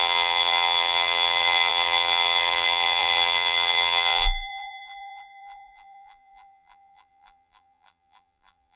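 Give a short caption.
A clock ticking rapidly.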